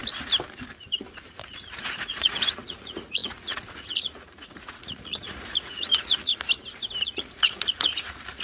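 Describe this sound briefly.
A brood of Wyandotte chicks peeping continually, many short high peeps overlapping, with light rustling and tapping as they scratch and peck in the wood shavings and at the feeder.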